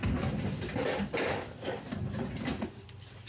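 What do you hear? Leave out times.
Irregular light knocks and rustles of kitchen things being handled, over a faint steady low hum.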